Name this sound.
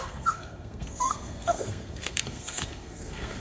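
puppy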